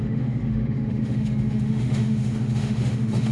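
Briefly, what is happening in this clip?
KUPPET twin-tub mini washing machine's wash motor running, a steady hum as it churns water and clothes in the tub, with the wash timer knob's clockwork ticking fast on top.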